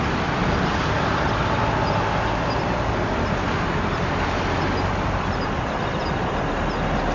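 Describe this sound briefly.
Steady seaside ambience: a wash of wind and distant waves with a low rumble.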